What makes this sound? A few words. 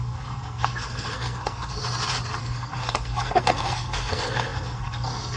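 scissors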